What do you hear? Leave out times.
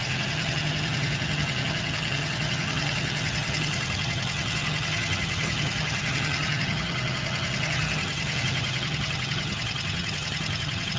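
Four-cylinder car engine idling steadily, running on a homemade capacitor discharge ignition triggered by an A3144 Hall-effect sensor in the distributor.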